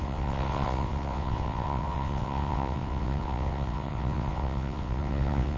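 Tokyo Metro 18000 series electric train running at speed, heard from inside the passenger car: a steady rumble of wheels on rail and running gear.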